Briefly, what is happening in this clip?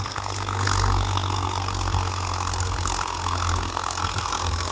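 Powertrac Euro 50 tractor's diesel engine running steadily under load while pulling a 16-disc harrow through ploughed soil, growing louder as the tractor comes closer.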